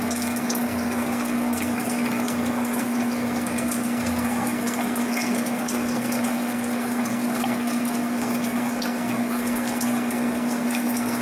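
Submerged aquarium filter running: a steady motor hum under a constant trickle, with water dripping and splashing at the surface.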